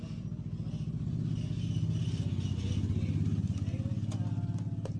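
An engine running steadily at a low pitch with a fast, even pulsing beat, growing a little louder about two seconds in.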